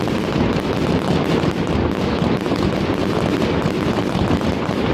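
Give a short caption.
Aerial fireworks bursting overhead: a dense, unbroken barrage of many overlapping bangs and crackles.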